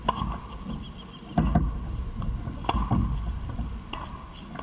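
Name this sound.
tennis ball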